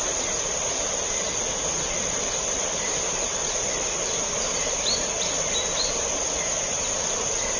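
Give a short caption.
A steady, high-pitched chorus of insects, an even buzz with no breaks.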